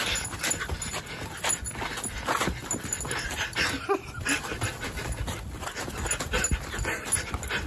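Border Collie–Kelpie puppy panting as it chases, over scuffing footsteps on dry ground, with one short whine about halfway through.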